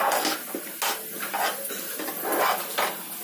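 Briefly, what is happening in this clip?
Metal utensils clinking, knocking and scraping against a cooking pot in irregular strokes.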